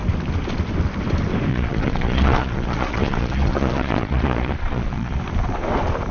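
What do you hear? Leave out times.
Mountain bike descending a rocky dirt singletrack, heard close up through an action camera: a continuous rumble of tyres on stones and wind on the microphone, full of small rattles and knocks.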